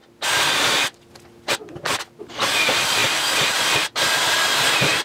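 Cordless drill running in several short runs, its bit boring into the dried-out, rotten rubber of a leaf spring eye bushing to loosen it for removal. The drill stops and starts several times, with a longer pause about a second in.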